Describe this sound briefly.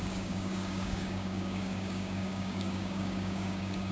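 Steady low electrical hum with a faint high whine above it, unchanging throughout.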